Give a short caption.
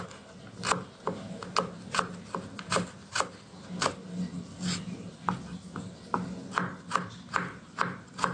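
Kitchen knife slicing garlic cloves on a wooden cutting board.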